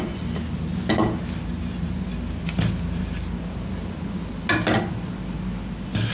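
Metal bench scraper being cleaned of buttercream between smoothing swipes: a handful of separate sharp metallic clinks and scrapes, spaced a second or two apart.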